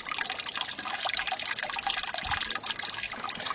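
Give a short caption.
Muddy solution draining off the lip of a tilted wheelbarrow into a plastic tub of liquid: a steady, irregular patter of drips and small splashes.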